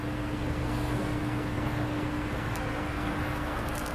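Steady road-traffic noise with a low rumble, and a steady hum under it that fades out near the end.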